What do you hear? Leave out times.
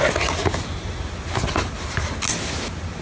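Plastic shrink-wrap on a small cardboard toy box crinkling and crackling as the box is handled and turned in the hands, in four short clusters.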